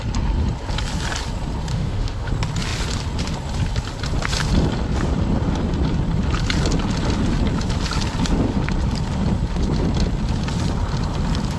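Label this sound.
mountain bike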